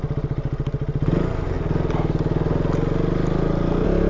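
KTM 200 motorcycle's single-cylinder engine pulling at low revs while the bike is ridden slowly. At first it runs with distinct, evenly spaced firing pulses. About a second in, the note changes to a smoother, steadier run, and near the end the revs begin to rise.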